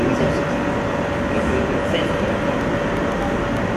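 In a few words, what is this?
microphone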